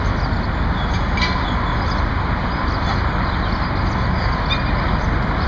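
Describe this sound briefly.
Open-air background noise: a steady rumble and hiss, with scattered faint high chirps.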